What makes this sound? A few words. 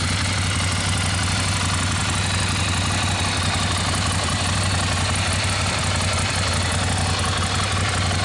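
motorcycle engine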